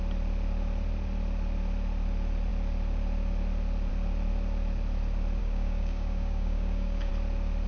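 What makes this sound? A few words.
fish splash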